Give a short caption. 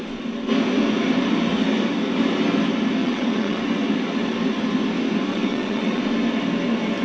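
Radio static.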